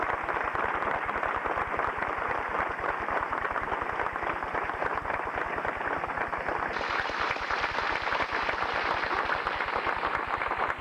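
A crowd applauding: dense, steady hand clapping.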